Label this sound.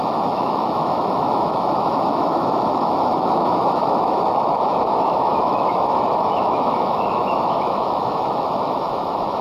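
flowing water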